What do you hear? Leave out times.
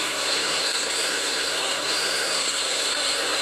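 Wood lathe spinning an Ambrosia maple ring blank on a mandrel while a hand-held turning tool cuts into it, a continuous scraping hiss of wood being peeled off as shavings. This is the blank being roughed out to near its final thickness.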